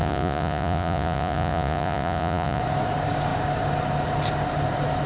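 Truck-mounted crane's engine running steadily, a constant drone with a steady high whine over it.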